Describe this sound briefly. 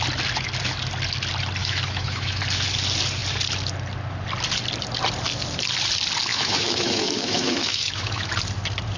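Water from a garden hose spraying and splashing into a plastic kiddie pool, with a dog splashing through the water.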